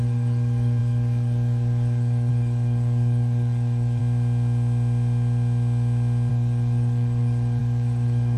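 Steady low electrical hum with a stack of fainter higher tones above it, unchanging throughout: mains hum on the audio line behind a blank title card.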